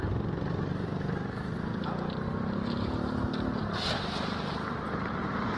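A cast net lands on the water with a short splash about four seconds in, over a steady low engine hum.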